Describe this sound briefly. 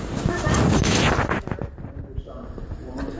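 Two dogs licking and mouthing at each other's faces.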